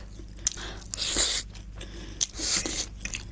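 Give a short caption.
A metal fork scraping and clinking on a plate as the last noodles and sauce are gathered up, in short bursts with chewing between. A steady low hum runs underneath.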